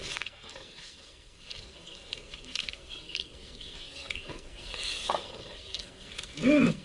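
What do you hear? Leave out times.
Meal sounds: spoons clinking against aluminium pots and plates in scattered light clicks.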